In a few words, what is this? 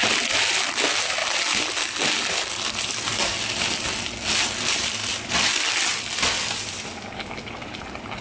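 cooking pot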